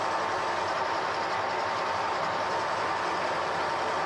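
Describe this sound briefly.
Metalworking machine tool running steadily through a cut: a continuous mechanical drone with a steady whine, unchanging throughout.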